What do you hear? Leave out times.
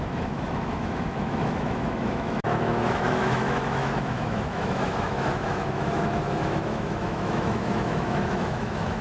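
Porsche 964's 3.6-litre air-cooled flat-six running under way, heard from inside the cabin with road noise.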